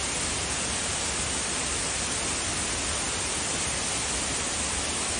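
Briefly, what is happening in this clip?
Waterfall of many thin streams pouring down a rock face onto boulders: a steady, dense rush of falling water.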